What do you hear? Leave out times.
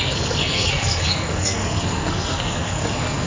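Garden ambience.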